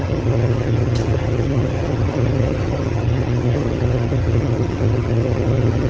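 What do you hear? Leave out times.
Paint booth ventilation running with a steady low hum.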